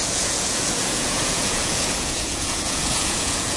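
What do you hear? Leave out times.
Small sea waves breaking and washing in over a beach of rounded cobbles.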